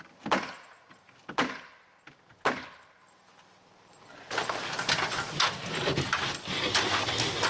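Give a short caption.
Pneumatic nail gun driving nails through OSB wall sheathing into the framing.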